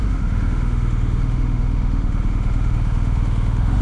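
BMW R1250's 1254 cc boxer twin idling steadily.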